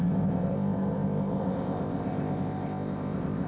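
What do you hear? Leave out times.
Suzuki GSX-R inline-four sportbike engine with an aftermarket Werx exhaust, heard onboard at speed on track with wind noise. The engine note holds high.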